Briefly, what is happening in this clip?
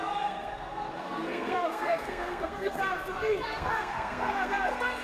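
Freestyle wrestling bout in a large echoing hall: scattered shouting voices and dull thuds of bodies on the mat as the wrestlers grapple.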